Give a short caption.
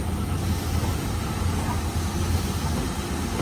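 Steam-hauled passenger train running along the line: a steady rumble of the coaches on the rails, with occasional sharp clicks of wheels over rail joints.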